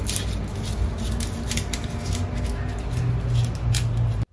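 Irregular light clicks and taps over a low steady hum, cutting off abruptly near the end.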